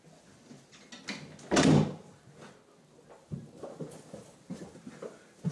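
One loud thump about one and a half seconds in, among faint scattered knocks and rustles.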